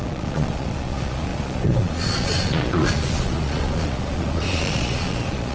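A metal ladder knocking as someone climbs it. The loudest is a sharp thump about one and a half seconds in, with a few lighter knocks and short hissing noises after it, over a low steady hum.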